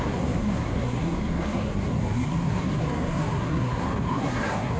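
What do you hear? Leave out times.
Interior running noise of an MTR Tung Chung Line K-Train car under way: a steady rumble of wheels rolling on the track, with a few faint clicks.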